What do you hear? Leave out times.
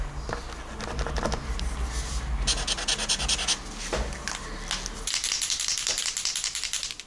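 Posca acrylic paint marker worked against paper: a run of sharp taps and clicks of the tip.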